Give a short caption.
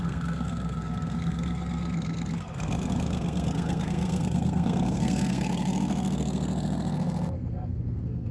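Car engines running with a steady low rumble.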